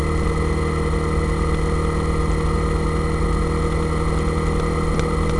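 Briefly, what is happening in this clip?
Motorcycle engine running steadily under way.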